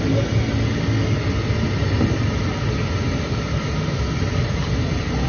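Steady low rumble of street traffic and engines, with an even hiss over it.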